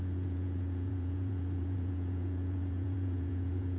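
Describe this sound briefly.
Steady drone of a Bombardier DHC-8 Q400's turboprop engine and propeller, heard inside the cabin beside the engine while in flight.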